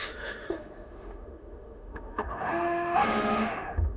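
Small electric sewing machine motor running briefly and turning its pulley, a steady whine that shifts in pitch partway through and stops just before the end.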